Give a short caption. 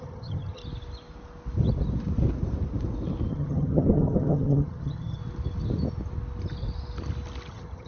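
Small birds chirping and singing throughout.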